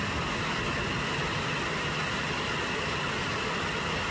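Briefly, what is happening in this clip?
Rice-loading conveyor and chute running, with a steady loud mechanical roar and hiss as loose rice pours down the chute into a barge's hold.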